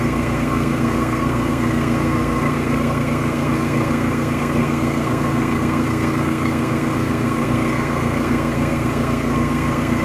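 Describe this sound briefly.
Steady mechanical background hum of room machinery, several steady tones over a low drone with a faint regular low pulsing, unchanging throughout.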